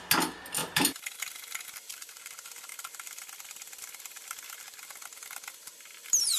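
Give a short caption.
Short metal clicks and knocks from taking apart a scrap piece in a hydraulic shop press with hand tools.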